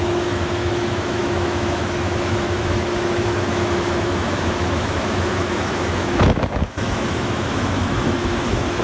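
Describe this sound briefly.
Car-wash blower dryer running: a loud, steady rush of air with a constant hum from the fan motors as a car moves out beneath the nozzles.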